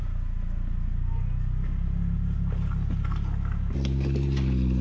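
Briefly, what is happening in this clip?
Jeep Wrangler engine running at low revs as it crawls over rock ledges, with a few short clicks and scrapes of tyres and rock.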